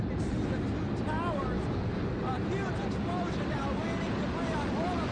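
A loud, steady low rumble of engines, with scattered voices of people nearby talking over it.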